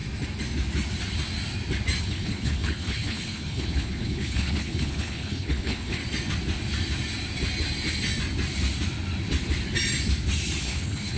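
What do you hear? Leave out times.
Freight train of tank cars rolling past: a steady rumble of steel wheels on rail, with brief high wheel squeals a few times.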